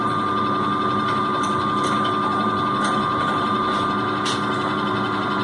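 Electric motor and epicyclic gear train of a lab test rig running steadily with an even hum and whine of several steady tones, while load is slowly applied to its loading drum through a rope brake. A few faint ticks sound over it.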